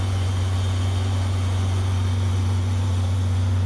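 Steady low rumble with hiss inside the cab of steam locomotive C56 160, unchanging throughout.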